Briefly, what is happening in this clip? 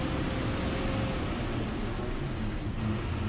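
Bus engine running as the bus drives along, heard from inside the cabin: a loud, steady low rumble with road noise.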